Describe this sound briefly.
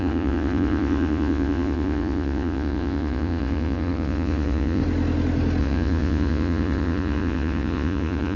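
Gehl 4625 SX skid steer's diesel engine idling steadily.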